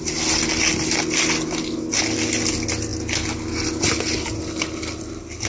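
Rustling and crinkling of something being handled, an irregular string of short crackles, over a low steady hum.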